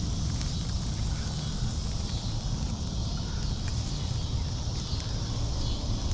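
Wind rumbling on the microphone, with faint crackling and rustling from a small twig-and-dry-grass kindling fire as sticks are fed into it by hand.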